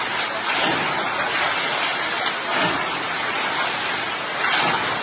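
Steady roar of a fast, muddy river in flood, its rushing water filling the sound.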